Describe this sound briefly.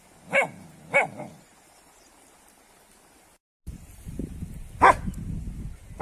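Kangal shepherd dogs barking.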